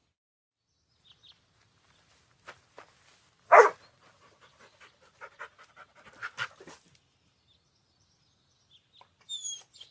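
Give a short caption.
Recorded dog sounds played by Google Search's 3D AR dog model.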